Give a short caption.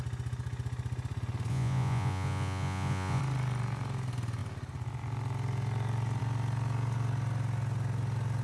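ATV engine running while riding a woodland trail, its pitch rising and falling with speed.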